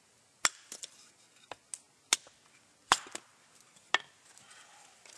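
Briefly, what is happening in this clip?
Hatchet chopping and splitting small sticks into kindling: a series of sharp wooden knocks, about ten strikes.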